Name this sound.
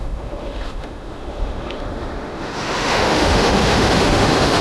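ocean waves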